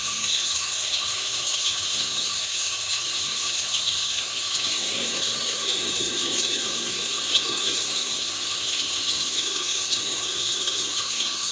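Steady sizzling hiss of onions frying in ghee, with light plops and clicks as diced carrots are dropped by hand into a steel pot of water.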